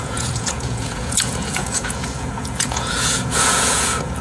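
Eating sounds: chewing, with a few sharp clicks of chopsticks against a bowl, and a long breathy rush of air about three seconds in.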